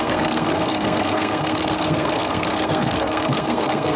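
Bernina B 335 electric sewing machine stitching a seam: a steady motor hum with the rapid ticking of the needle and feed running evenly throughout.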